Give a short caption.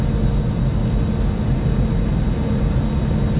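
Steady cabin noise of an Airbus A320-family airliner on final approach: its jet engines and the rush of air over the fuselage, with a faint steady hum running through it.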